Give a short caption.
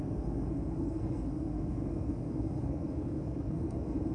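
Steady cabin noise inside a Boeing 737-800 airliner on approach: an even rumble of the CFM56 turbofan engines and the airflow, with a strong drone in it.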